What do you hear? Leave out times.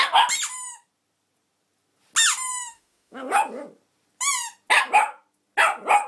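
A plush squeaky toy squeaking in short quick runs, with a small dog barking and growling between the squeaks during play.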